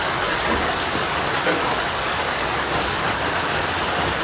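A steady, even rain-like hiss.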